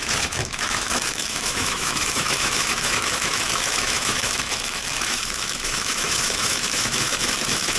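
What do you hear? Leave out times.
Plastic shaker bag crinkling steadily as a pork chop is shaken inside it to coat it in seasoned breading mix.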